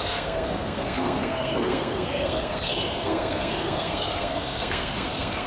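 Outdoor birdsong ambience: scattered short chirps and quick falling calls from birds, over a steady high-pitched insect drone.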